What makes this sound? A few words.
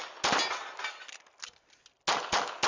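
gunfire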